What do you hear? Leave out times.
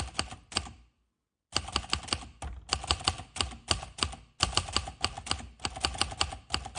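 Computer keyboard typing sound, rapid key clicks in runs.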